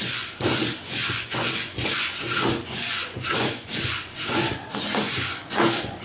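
Wooden spatula stirring and scraping dry fenugreek seeds around a nonstick pan, a rhythmic rustling scrape at about two strokes a second, as the seeds are dry-roasted until they change colour.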